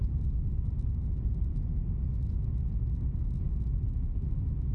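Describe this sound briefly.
Italo Alstom AGV (ETR 575) high-speed train running at speed, heard from inside the passenger cabin as a steady, even low rumble.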